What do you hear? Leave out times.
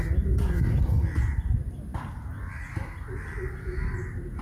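Crows cawing repeatedly in runs of short calls.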